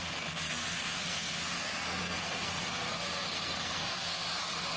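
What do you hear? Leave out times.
Dornier Do 228's twin TPE331 turboprop engines running steadily as the aircraft taxis, a loud, even engine and propeller sound with a low hum under it.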